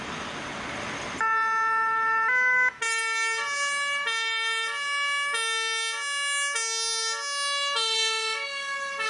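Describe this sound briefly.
Two-tone siren of a fire brigade command van.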